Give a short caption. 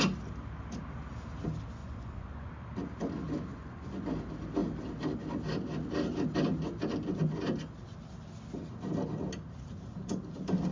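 A small metal bracket is handled and fitted against a steel dash frame by gloved hands, making irregular clicks, knocks and scraping.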